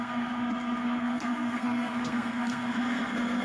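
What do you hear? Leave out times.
HO scale model diesel switcher running along the track: a steady hum from the locomotive, swelling as it passes closest, with a few faint clicks.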